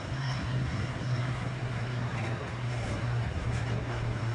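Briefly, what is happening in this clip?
Grain train hopper wagons rolling past on the rails, a steady, continuous running noise of wheels and wagons.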